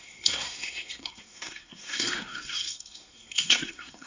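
A man chewing and biting on barbecue ribs, with wet mouth sounds and small crunches coming in uneven bursts.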